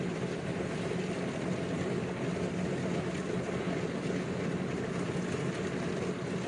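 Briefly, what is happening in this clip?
Kubota rice combine harvester running steadily while it cuts and threshes rice in a wet paddy: a loud, unbroken engine drone.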